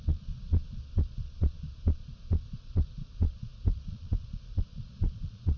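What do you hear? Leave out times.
A person's heartbeat after exercise.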